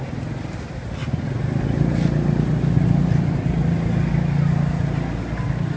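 Street traffic, with a motor vehicle engine passing close by: its low hum swells about a second in and fades near the end.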